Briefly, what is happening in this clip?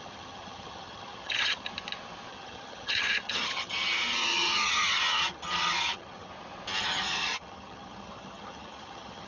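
Steel being ground on the spinning platter of an opened computer hard drive used as a bench grinder.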